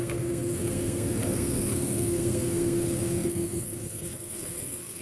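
Concrete mixer truck's engine running, with a steady hum that fades out about two-thirds of the way through, mixed with the hiss of a hose spray nozzle washing concrete off the drum's fins.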